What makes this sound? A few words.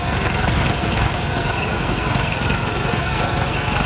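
backhoe loader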